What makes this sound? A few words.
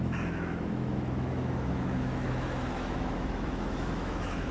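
truck engine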